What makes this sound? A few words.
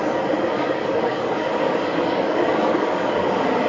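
model train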